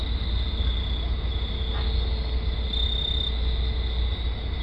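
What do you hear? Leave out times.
Night ambience.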